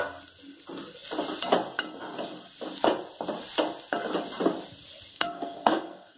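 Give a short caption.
Slotted metal spatula scraping and knocking against a metal kadai as a thick onion, tomato and coconut masala is stirred, with a light sizzle of the masala frying in oil.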